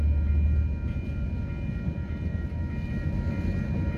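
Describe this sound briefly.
Freight train of container wagons rolling past on steel rails.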